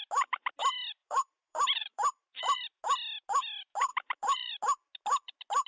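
Lure recording combining white-breasted waterhen and common moorhen calls: a harsh call repeated about twice a second, with short runs of fast, high clicking notes in between and a dense run of clicks near the end.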